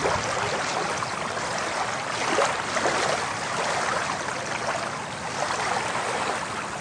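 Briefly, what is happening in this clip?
Small waves washing onto a beach.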